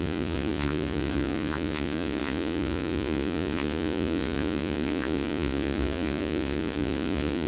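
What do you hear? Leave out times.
Heavy rain falling steadily, a constant rushing hiss, with scattered sharp ticks of drops striking close to the microphone.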